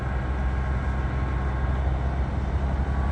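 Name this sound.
diesel locomotive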